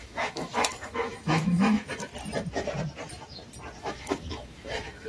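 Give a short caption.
A large dog panting quietly, with scattered small clicks through it.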